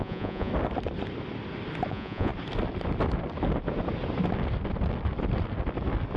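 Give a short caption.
Strong typhoon wind gusting hard against the microphone, a loud continuous rush and buffeting. Traffic passes on the wet road beneath it.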